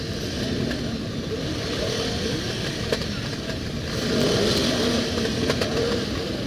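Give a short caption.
A crowd of motorcycle engines idling together, with several bikes revving up and down.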